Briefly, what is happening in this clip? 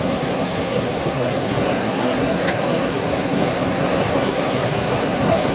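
Steady, even rushing noise with a few faint ticks.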